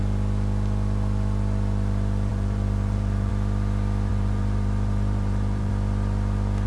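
Steady electrical mains hum with a buzzy set of overtones, unchanging throughout.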